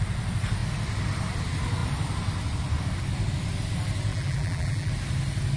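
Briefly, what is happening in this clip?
Gravity-feed paint spray gun hissing steadily with compressed air as it sprays paint onto a car's bumper and fender, over a low steady rumble.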